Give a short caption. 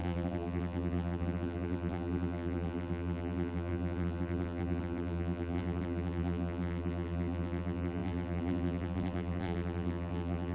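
Diesel engine of a MAZ-105 articulated city bus heard from inside the cabin.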